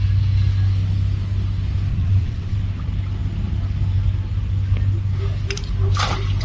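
Steady low rumble throughout, with one short splashing rush about five and a half seconds in as a fine-mesh lift net full of small fish is shaken out over the river.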